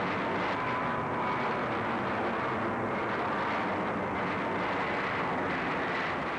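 Jet airliner engines at takeoff power: a loud, steady rushing noise with a faint high whine running through it.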